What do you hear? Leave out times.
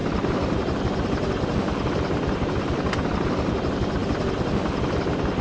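Helicopter rotor and engine noise, steady, with a fast low chop.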